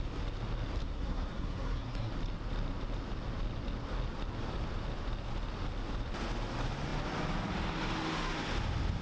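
Wind buffeting the microphone of a rider moving on an electric scooter, a loud steady low rumble, with traffic underneath; the noise grows brighter and busier about six and a half seconds in.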